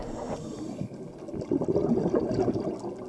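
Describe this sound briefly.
Scuba diver breathing on a regulator underwater.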